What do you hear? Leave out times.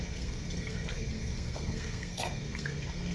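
Tap water running steadily into a sink, with scattered splashes as a face is washed with cleanser and rinsed.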